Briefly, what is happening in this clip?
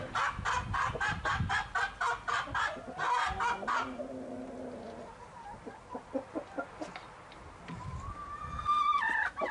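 Chickens clucking and cackling.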